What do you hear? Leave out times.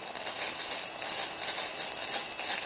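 A small 12-volt smoke generator running steadily: a constant high-pitched whir with a thin whine, and fine crackling throughout as it puts out smoke.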